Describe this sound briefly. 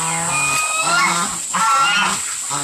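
Farm animal calling repeatedly.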